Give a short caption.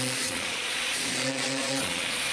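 Angle grinder with a sanding disc deburring the cut steel tubing of an IBC tote cage: a steady motor hum under a gritty hiss.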